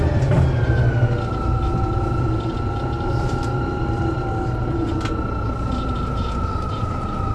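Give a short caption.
Mercedes-Benz O407 city bus under way.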